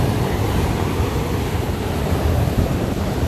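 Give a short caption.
Fan and Mortar Geysers erupting.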